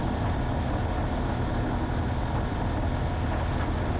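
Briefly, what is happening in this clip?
Small motorcycle's engine running steadily at cruising speed, with a low, even drone under wind and road noise, heard from on board the moving bike.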